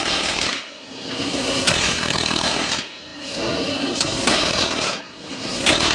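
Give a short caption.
Pneumatic air hammer with a chisel bit rattling against a stubborn pressed-in part in a steel Corvair front control arm held in a vise.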